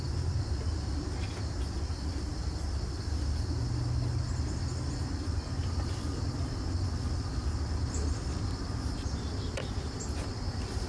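Steady high-pitched chirring of insects, with a low rumble underneath and one sharp click near the end.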